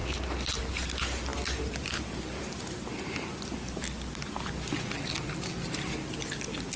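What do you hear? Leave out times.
Small dog chewing a treat: faint scattered crunches and clicks.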